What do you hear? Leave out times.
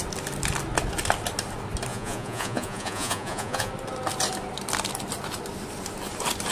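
Foil wrapping on a chocolate bar crinkling and crackling in irregular short bursts as fingers peel it open.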